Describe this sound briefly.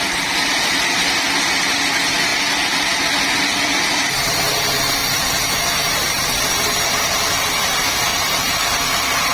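Log band sawmill running steadily, its blade spinning as a large red meranti log is fed toward it on the rail carriage.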